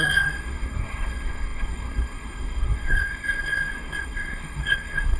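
Bicycle brakes squealing in a high, steady tone as the bike slows to a stop: loud for about a second at first, then fainter and broken up in the second half.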